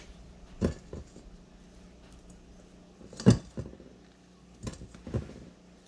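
Rubber spatula scraping cream cheese off a stand mixer's flat beater over a stainless steel bowl, with about six sharp knocks of utensils against the bowl, the loudest about three seconds in.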